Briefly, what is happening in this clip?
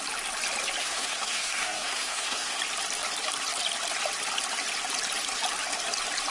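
Water running steadily, like a stream or small waterfall: an even, unbroken rushing hiss with little deep rumble.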